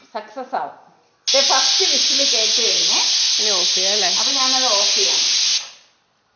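Stainless-steel pressure cooker venting steam: a loud, steady hiss that starts abruptly about one and a half seconds in and dies away about four seconds later. Women's voices talk over it.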